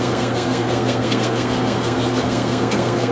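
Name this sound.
yarn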